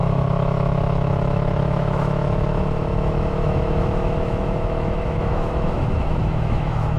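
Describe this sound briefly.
Yamaha MT-03 with a full aftermarket exhaust under way, its engine note rising and falling as the throttle is eased and rolled on through the bends, with a few brief dips in revs.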